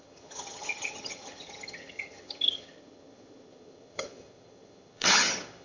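Small beads pouring and rattling out of a clear cup onto slime for about two seconds, then a faint click and, about five seconds in, a loud sharp knock.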